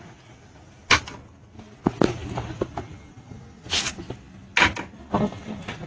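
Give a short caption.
Clay pot of goat head pieces boiling in water: scattered sharp pops.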